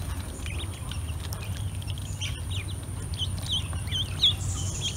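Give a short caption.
Ducklings and a chick peeping: many short, high peeps coming in quick clusters, over a steady low rumble.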